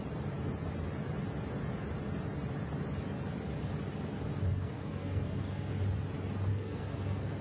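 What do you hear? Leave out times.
Heavy engine running steadily under a constant rushing noise, while crushed iron ore is unloaded from a barge.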